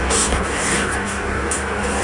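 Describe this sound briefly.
Broad-tip marker strokes on a polystyrene foam lid: short scratchy swishes at irregular intervals.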